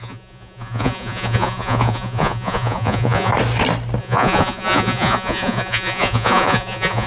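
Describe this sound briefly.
Cardboard camera box being opened by hand.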